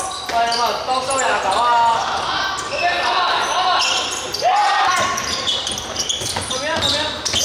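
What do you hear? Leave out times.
Live basketball play on a hardwood court: the ball bouncing, sneakers squeaking in short sharp squeals, and players calling out, all echoing in a large sports hall.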